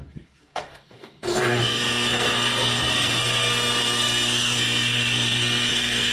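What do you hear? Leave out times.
A few small knocks.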